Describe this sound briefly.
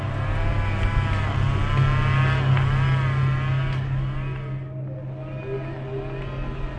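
A heavy truck drives past on a road.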